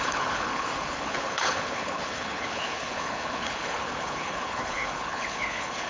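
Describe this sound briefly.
Steady outdoor hiss while the hand-worked wooden level-crossing gates are swung across the road.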